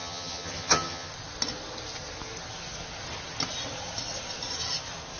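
Besan-battered cauliflower pakoras deep-frying in hot oil in a steel kadai, a steady sizzle, with a few light clicks as a wire skimmer touches the pan. This is the first, light fry of two.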